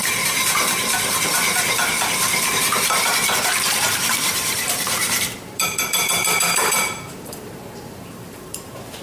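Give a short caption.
Wire whisk beating eggs and milk in a ceramic bowl.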